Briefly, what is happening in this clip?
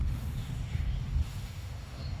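Birds chirping here and there over a low steady rumble.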